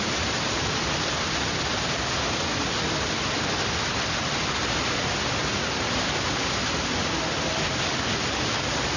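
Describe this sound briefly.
Steady rushing of water from a small artificial garden waterfall.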